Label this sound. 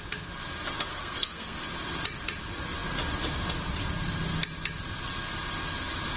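hand tool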